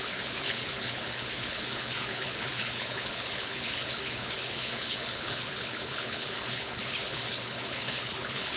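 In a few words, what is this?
bathtub faucet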